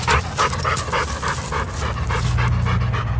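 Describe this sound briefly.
A dog panting rapidly and steadily close to the microphone, with a low rumble underneath.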